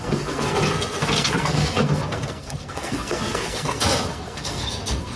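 Water sloshing and splashing as plastic pigeon drinkers are washed by hand in a bucket, with a sharper plastic knock about three and a half seconds in.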